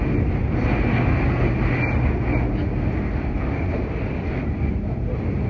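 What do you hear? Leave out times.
Steady low rumble and hiss of a large airport terminal hall's background noise, with no single sound standing out.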